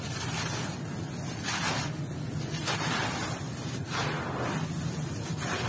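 Dry, gritty clumps of sand and fine gravel crumbling in the hands and pouring onto a gritty floor: a grainy hiss that comes in about four short bursts, with a sharp crack of a breaking lump about two and a half seconds in. A steady low hum runs underneath.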